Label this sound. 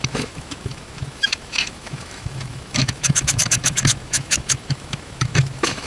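ratchet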